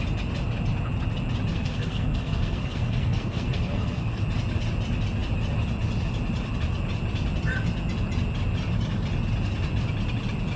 Next to the ecological pool, Bird sounds, Voice traffic environment
Zoom H2n MS+XY+Sptial audio
Taipei City, Taiwan, 17 August 2016, ~20:00